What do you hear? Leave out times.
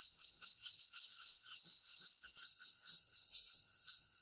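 Steady high-pitched drone of insects in riverside forest.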